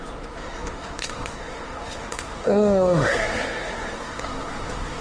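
A man's short wordless vocal sound, falling in pitch, about two and a half seconds in, over a steady rustle of wind in the trees, with a few light clicks before it.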